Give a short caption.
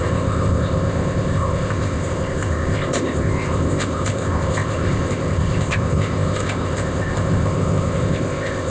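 A steady mechanical hum holding a few fixed tones.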